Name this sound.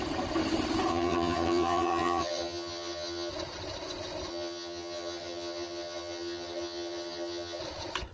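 lathe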